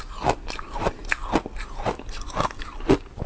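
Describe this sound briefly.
Crushed ice being bitten and chewed with the mouth full, a dense run of crunching cracks, close to a clip-on microphone.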